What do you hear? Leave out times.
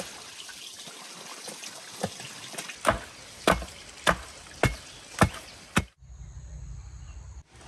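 Scattered sharp knocks of hand-tool work.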